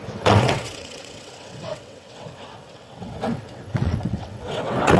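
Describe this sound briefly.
Freshly sawn white pine slabs being handled and set down.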